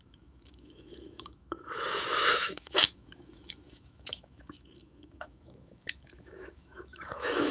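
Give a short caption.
Close-miked chewing of a mouthful of baked oysters and ramen noodles, wet and smacking, with many small clicks.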